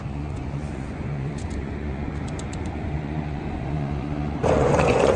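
Steady low outdoor hum with a faint drone like distant traffic. About four and a half seconds in it jumps abruptly to a louder rushing noise.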